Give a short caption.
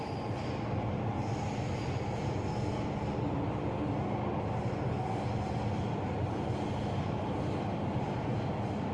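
MTR M-Train metro car running at speed, heard on board: steady rumble of wheels on rail with traction-motor hum.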